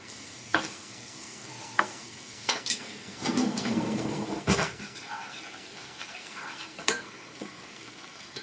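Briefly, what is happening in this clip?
Kitchen prep sounds: a kitchen knife knocking on a wooden cutting board as raw fish is cubed.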